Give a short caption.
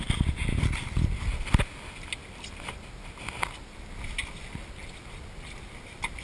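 Water lapping quietly against the side of a small boat, with a few light clicks.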